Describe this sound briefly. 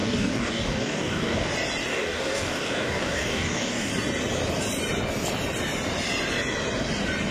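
A train rolling past at close range.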